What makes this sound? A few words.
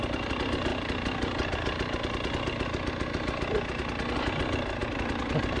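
motorcycle engine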